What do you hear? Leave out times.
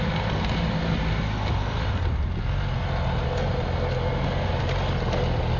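BMW F800GS parallel-twin engine running under way on a dirt track, its note stepping up and down with the throttle. Steady wind and tyre noise run underneath.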